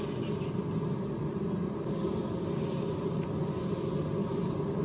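Water at a rolling boil in a wok on a gas stove, a steady low bubbling rumble, as a bundle of thin dry noodles is lowered in and stirred.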